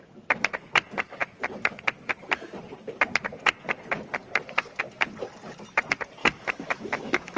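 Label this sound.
fishing reel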